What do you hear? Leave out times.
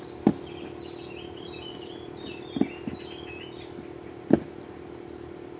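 Small birds chirping on and off over a steady hum.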